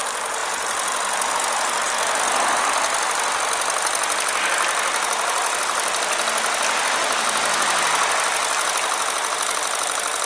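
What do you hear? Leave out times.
Small single-cylinder model steam engine running steadily, turning the boat's propeller, with a rapid, even beat.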